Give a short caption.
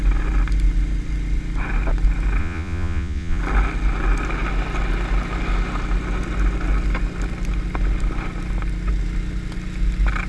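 Can-Am XMR ATV engine running steadily at low speed while towing on a rope, over a low rumble and scraping from a plastic trash can lid sliding on packed snow.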